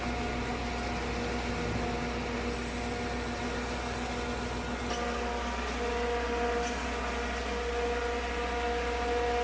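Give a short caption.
Aimix ABJZ40C diesel concrete mixer pump running steadily, a constant engine hum with a steady whine over it.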